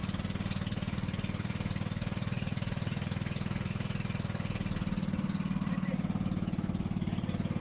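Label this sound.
boat engine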